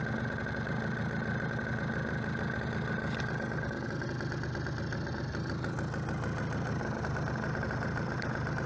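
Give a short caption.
A couple of faint clicks.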